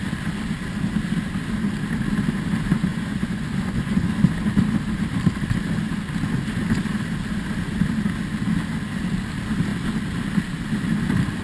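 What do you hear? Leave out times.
Dog sled running over a packed snow trail: a steady low rumble from the runners sliding and grating on the hard snow.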